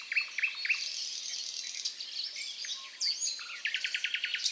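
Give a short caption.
Wild forest birds chirping and calling over one another.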